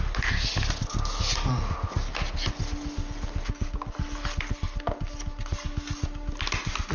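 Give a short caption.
Rustling and soft handling noises of paper pages and cloth as an old journal is leafed through, a run of small scattered clicks and scrapes.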